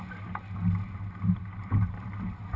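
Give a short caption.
Water rushing and splashing along the hull of a Lightning sailboat sailing upwind through chop, with wind noise on the microphone as a steady, uneven rumble. A few sharp wave slaps stand out.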